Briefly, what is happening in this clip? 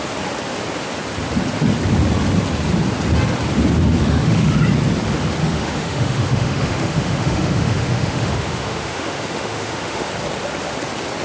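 Heavy rain falling steadily on a paved street.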